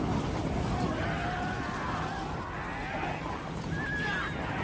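Several overlapping animal calls that rise and fall in pitch, over steady background noise.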